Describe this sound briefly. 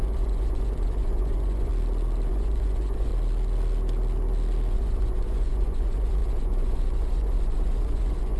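Steady engine and tyre noise of a car driving on a paved road, heard inside the car, with a deep low rumble and no changes in pace.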